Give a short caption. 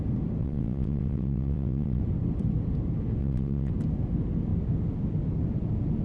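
Steady low drone of an airliner cabin in flight: engine and airflow noise.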